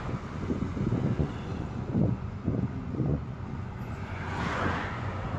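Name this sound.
vehicle interior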